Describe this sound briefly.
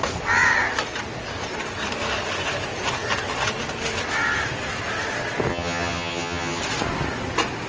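Dry coconut-leaf midrib broom sticks clicking and rustling as a bundle is handled and pushed into a cut plastic bottle, with a few sharp clicks. Crows caw a couple of times in the background.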